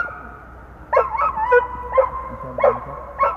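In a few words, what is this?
dog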